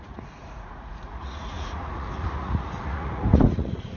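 Low rumble of wind buffeting the microphone, with handling noise as the camera is carried along. It builds after about a second, with a louder bump about three and a half seconds in.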